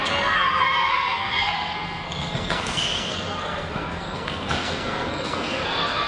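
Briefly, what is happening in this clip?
Floorball being played in a large, echoing sports hall: sharp clacks of sticks and the plastic ball, mixed with players' indistinct calls and shouts.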